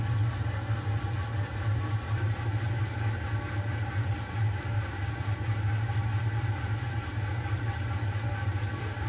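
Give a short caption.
Drum coffee roaster running mid-roast: a steady low hum with a broad mechanical rush from the rotating drum, fan and burner.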